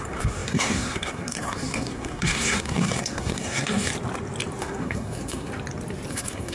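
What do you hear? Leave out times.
Two people eating mutton curry and rice with their hands: close-up chewing and biting, with many irregular sharp clicks.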